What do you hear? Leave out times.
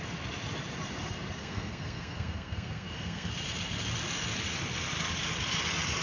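Norfolk Southern intermodal train's double-stack well cars rolling past: a steady low rumble of steel wheels on rail.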